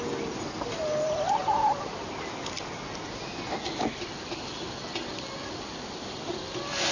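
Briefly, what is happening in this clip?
Domestic hens clucking softly now and then.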